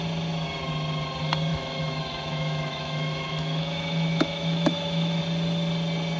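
LEM Mighty Bite electric meat grinder running steadily on its stuff setting, its motor humming as it pushes sausage meat out through the stuffing tube into the casing. A few light clicks sound over it.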